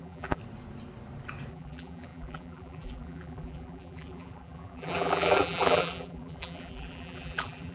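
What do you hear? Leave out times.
Slurping instant ramen noodles in shrimp soup.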